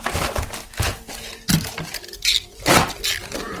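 A plastic bubble mailer being handled close up, crinkling and crackling, with a scatter of sharp cracks, the loudest about three seconds in.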